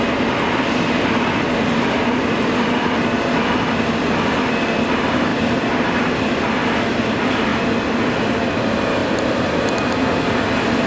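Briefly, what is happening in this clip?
Heavy diesel earthmoving machinery working steadily: a Liebherr 974B hydraulic excavator's engine and hydraulics running under load while it loads articulated dump trucks. A continuous loud drone.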